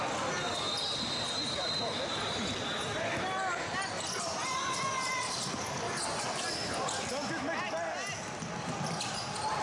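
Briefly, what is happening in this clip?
Indoor basketball game: a ball bouncing on a hardwood court and several short high squeaks of sneakers, under constant echoing voices and occasional shouts from players and spectators.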